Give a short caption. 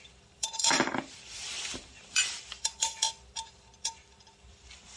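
Small metal clinks and taps, a few with a brief ring, as a metal washer is handled against an aluminium scooter crankcase.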